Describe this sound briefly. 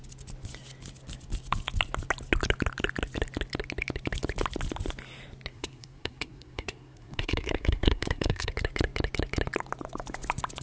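Fast, aggressive ASMR mouth sounds close to the microphone: rapid runs of wet clicks and pops, in two long stretches.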